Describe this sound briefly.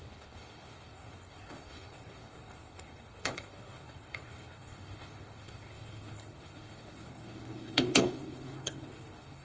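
A metal fork clinking against a metal skillet a few times as pieces of breaded liver are pushed down into gravy.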